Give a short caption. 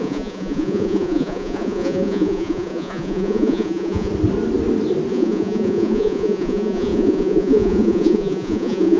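A loft full of racing pigeons cooing, with many low coos overlapping without a break.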